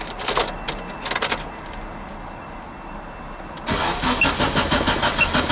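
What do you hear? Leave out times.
A few light clicks.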